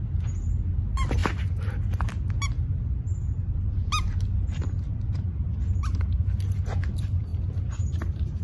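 Squeaker in a plush dog toy squeezed by hand, giving a few short, high squeaks spread over the first half, over a steady low background rumble.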